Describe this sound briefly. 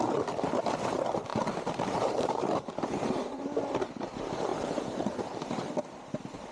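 A snowboard's edge scraping over firm snow in long swells as the rider carves turns.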